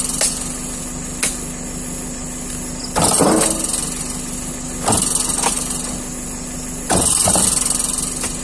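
Three heavy thumps about four seconds apart, each dying away over a second or so, with lighter knocks and a couple of sharp clicks between them, over a steady low hum.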